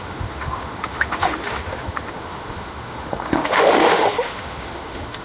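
A hooked carp splashing and thrashing at the water's surface about three and a half seconds in, with fainter small water sounds before it.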